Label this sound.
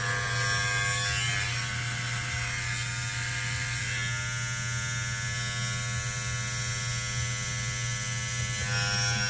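hair clippers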